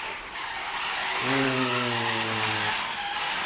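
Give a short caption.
The electric track drive of the AE0.12 prototype soft robot, whose crawler tracks are covered in sponge, running as it climbs a steep stair set: a steady whirring hiss.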